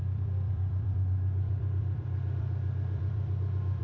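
Toyota AE86 Trueno's 4A-GE twin-cam four-cylinder idling steadily on open headers, with no exhaust fitted.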